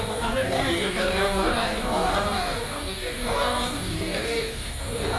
慈隆宮, Hsiao Liouciou Island - in front of the temple
In the square, in front of the temple